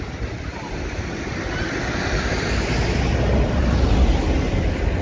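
Wheelchair wheels rumbling over cobblestones and jolting across the water gutter at the foot of a curb ramp, a rough rolling noise that grows louder through the middle and eases near the end.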